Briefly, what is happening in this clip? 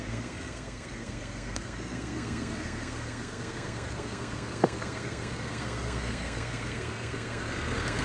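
Lifted Jeep creeping down a dirt slope in four-wheel low, its engine a low steady hum that grows louder as it comes closer, with dirt and small stones crackling and popping under the tyres now and then.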